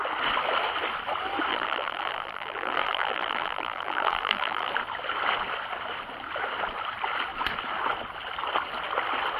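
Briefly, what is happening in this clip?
Steady rush and crackle of water and spray along the hull of a radio-controlled boat running across a river, heard from a camera on board.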